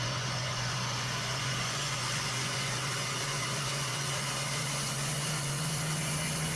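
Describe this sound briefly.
Toyota 2KD four-cylinder turbodiesel engine and road noise heard inside the cabin while cruising on a highway, a steady drone.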